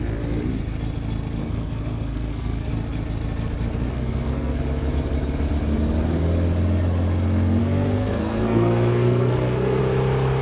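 Mercury 40 hp two-stroke outboard motor speeding up under throttle: its pitch climbs from about four seconds in and steps higher again near the end as the boat gets underway, with water rushing past the hull.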